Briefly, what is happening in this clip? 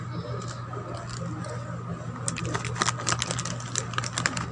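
Crinkling and crackling of a plastic snack packet being handled.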